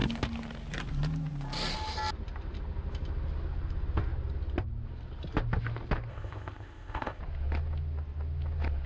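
Car tyre rolling slowly over aluminium drink cans, the engine running low underneath: the cans crack, crunch and pop open under the weight, with many sharp snaps spread through.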